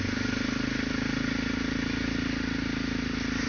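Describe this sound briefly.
An ATV's single-cylinder engine running under way, heard from on board the quad. The engine note holds steady.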